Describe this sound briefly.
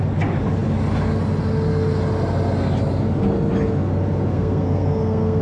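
Amphibious excavator's diesel engine running steadily under working load, with a steady whine over it and a few knocks.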